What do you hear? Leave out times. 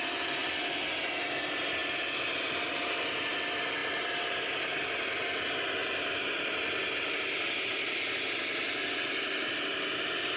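Sound-equipped HO scale model diesel locomotive running under power, its speaker playing a steady diesel engine drone as the train rolls by.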